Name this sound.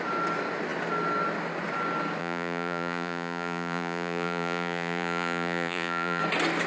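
reversing alarm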